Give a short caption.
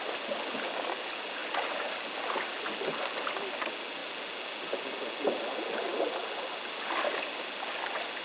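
Water sloshing and splashing around a loaded canoe as people climb out and wade in the shallows, with scattered knocks against the hull.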